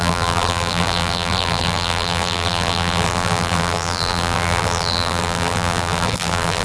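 Songbirds calling outdoors: a quick trill of repeated high notes, then two short falling chirps about halfway through, over a steady low hum. One sharp click about six and a half seconds in.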